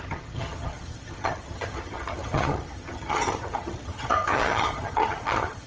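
Kitchen clatter: dishes and other kitchen items being handled and set down on a counter, a string of short knocks with one louder bang about four and a half seconds in.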